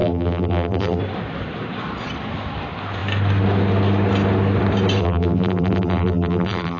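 Light clinks and scrapes of a metal spoon in a steel bowl as a baby pokes at his food. A few sharp clinks sit over a steady low hum, which drops out for about two seconds early on and fades near the end.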